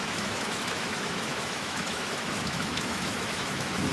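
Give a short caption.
Steady rain falling on leaves and ground in a thunderstorm.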